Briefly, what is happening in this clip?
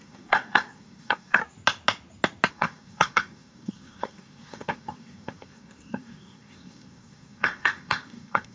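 Chopping with a blade.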